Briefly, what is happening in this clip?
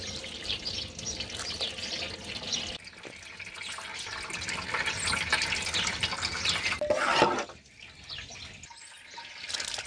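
Liquid sloshing and dripping.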